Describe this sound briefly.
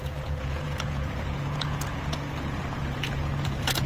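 Small hatchet chopping at a long, dry wooden pole: scattered, irregular sharp knocks.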